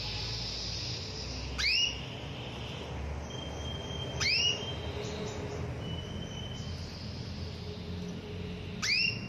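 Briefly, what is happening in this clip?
Female domestic canary calling for a male.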